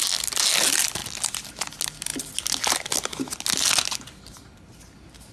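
Foil wrapper of a Magic: The Gathering booster pack being torn open and crinkled in the hands, in crackling bursts of rustle. The crinkling stops about four seconds in, leaving only a few faint clicks as the cards are handled.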